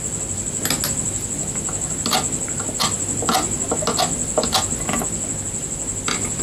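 Light, sharp metallic ticks and taps as a car alternator's stator is handled and a thin metal tool touches it: about ten scattered clicks, most of them between one and five seconds in.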